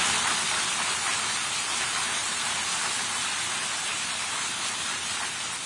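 Audience applauding, a steady clapping that slowly fades.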